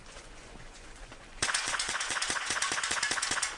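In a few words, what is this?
gun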